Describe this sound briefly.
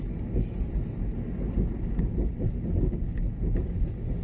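Steady low rumble of a car's tyres and engine heard from inside the cabin while driving along a paved road.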